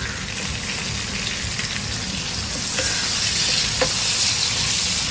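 Oil sizzling in a pan as green chillies, curry leaves, tomato and spices fry, stirred with a wooden spatula. The sizzle grows louder about two and a half seconds in, with a couple of light knocks of the spatula against the pan.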